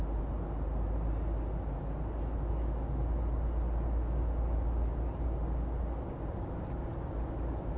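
Steady cabin noise of a passenger jet in flight: engine and airflow noise with a deep, constant rumble underneath.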